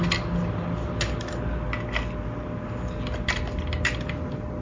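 Irregular small metallic clicks and taps from a crescent wrench and the brass fittings of a CO2 regulator as a flare nut is tightened onto it, with a sharper cluster of clicks near the end.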